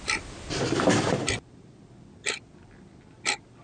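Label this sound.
clock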